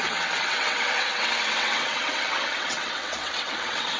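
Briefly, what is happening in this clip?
Old Mercedes-Benz cargo truck's diesel engine running as it drives past, mixed with street traffic noise. The sound holds steady.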